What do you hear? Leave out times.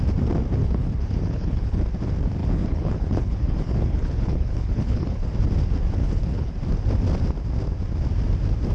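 Steady wind buffeting the microphone of a motorcycle riding at highway speed, with the bike's running and road noise mixed in underneath.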